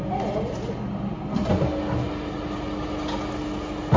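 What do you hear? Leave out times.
Steady low hum of kitchen appliances.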